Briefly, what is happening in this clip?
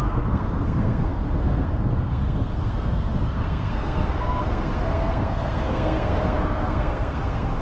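Steady road noise from a car driving at speed: a constant low rumble of tyres and wind. Faint high whines drift in and out.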